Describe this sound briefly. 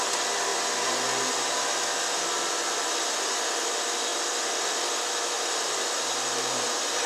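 Steady drone of a running machine.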